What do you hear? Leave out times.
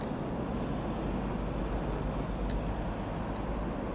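AgustaWestland (Leonardo) AW169 helicopter flying low overhead: a steady, deep rotor and engine rumble.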